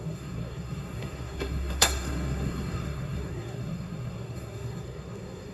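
Steady low hum of an electric fan, with one sharp click about one and a half seconds in and a few faint ticks.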